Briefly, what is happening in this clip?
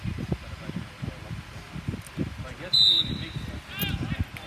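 Gusty low rumble of wind on the microphone.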